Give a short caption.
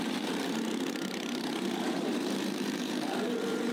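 Motorcycle engines running steadily at idle with small swells of revving.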